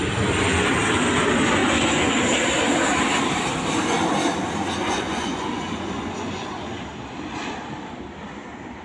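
Malaysia Airlines jet airliner passing low overhead on its landing approach: the engine roar is loudest about one and a half seconds in, then fades steadily as the plane moves away.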